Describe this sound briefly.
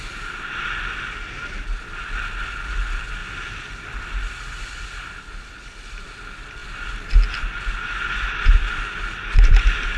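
Skis scraping and hissing over groomed snow as the skier carves turns, the swish rising and falling with each turn, over a low rumble of wind buffeting the microphone.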